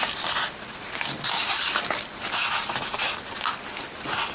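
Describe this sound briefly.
A stack of 100-euro banknotes being counted by hand: a long run of short, crisp paper rustles and flicks as note after note is peeled off the stack.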